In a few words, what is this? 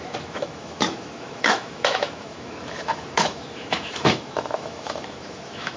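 craft tools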